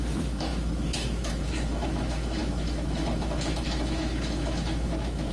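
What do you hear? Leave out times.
Screwdriver backing screws out of the metal back frame of a monitor's LCD panel: a few scattered faint clicks and ticks of metal on metal.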